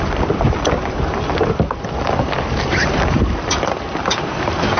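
Pickup truck driving slowly over a rocky dirt trail: a low rumble with scattered crunches, pops and knocks of stones under the tyres, and wind on the microphone.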